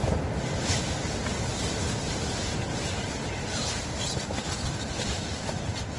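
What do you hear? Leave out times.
Strong wind buffeting the tent, a steady rushing rumble, with rustling and a few sharp clicks as clothing and gear are handled inside.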